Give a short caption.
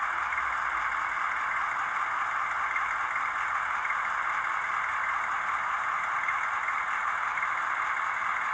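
Sound decoder in an N-scale Minitrix V 140 model locomotive playing a diesel engine running sound through its tiny loudspeaker while the model drives. The sound is thin.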